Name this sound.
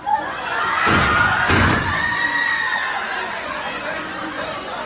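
wrestling slam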